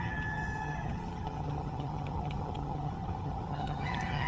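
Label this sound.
rooster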